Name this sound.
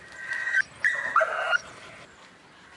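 dog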